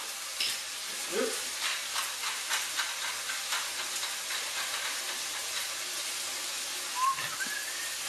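Food sizzling as it fries in an oiled pan on the stove, a steady hiss with many small crackles and a few soft knocks. Near the end there is a short rising squeak.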